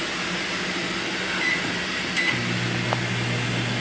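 Microwave oven: short keypad beeps, then a click about two and a half seconds in as it starts running with a steady low hum.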